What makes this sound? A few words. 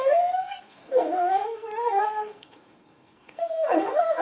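dog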